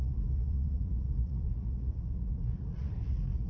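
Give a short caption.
Car cabin noise while driving on a wet road: a steady low rumble of engine and tyres.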